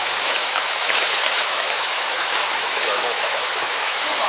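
Steady rustling and crackling of dry leaves, bamboo and twigs being brushed aside and trodden on as people push through dense undergrowth. Two faint, short high-pitched calls sound about half a second in and near the end.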